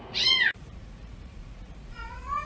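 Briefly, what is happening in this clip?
A kitten meowing over and over.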